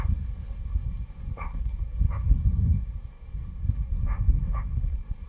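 A dog barking: six short barks at uneven intervals, over a constant low rumble.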